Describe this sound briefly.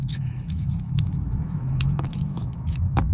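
Light metallic clicks and clinks of steel coil springs and RC shock parts being handled and worked off the shock bodies, about half a dozen scattered ticks over a steady low hum.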